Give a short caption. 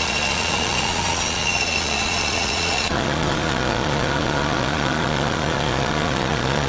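Corded electric drill boring through wooden wall framing, running low and steady under load.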